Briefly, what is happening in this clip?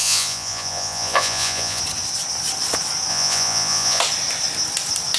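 A steady high-pitched chorus of insects, with scattered small clicks and knocks from hands working wet mud.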